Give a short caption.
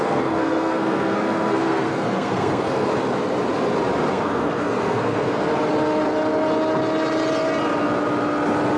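Audi R8 engine heard from inside the cabin, accelerating hard at highway speed. Its pitch climbs, drops at each upshift and climbs again, several times over, with road and wind noise underneath.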